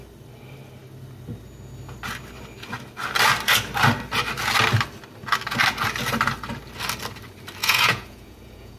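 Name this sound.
aluminium foil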